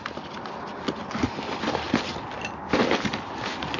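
Hands rummaging through a cardboard box of papers and bagged items: paper rustling and objects shifting, with scattered small knocks and clicks, a little busier about three seconds in.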